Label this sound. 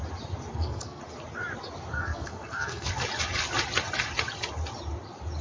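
geese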